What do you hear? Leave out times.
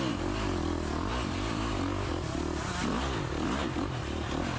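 Dirt bike engine heard onboard, revving up and down continuously as the rider works the throttle through a race lap, with scattered clatter from the bike over rough ground.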